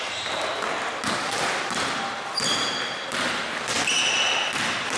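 Basketball being dribbled on a hard gym floor, bouncing about every 0.7 s, with a few short high squeaks, typical of sneakers on the court.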